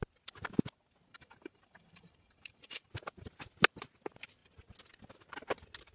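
Irregular light knocks and clicks, a few a second, the loudest about three and a half seconds in.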